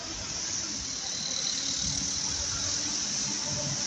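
Road traffic: a car passing and the low, steady engine rumble of a Wright Eclipse Gemini double-decker bus approaching, growing slightly louder.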